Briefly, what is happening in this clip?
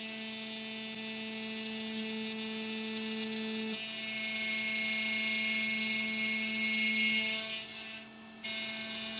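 Makera Carvera Air desktop CNC spindle running at 12,000 RPM, driving a single-flute carbide end mill that slots a 1/8-inch 6061 aluminum plate: a steady whine of several tones with cutting noise.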